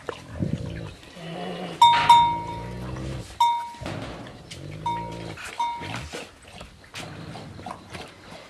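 Tibetan mastiff growling in repeated low rumbles, each lasting about a second.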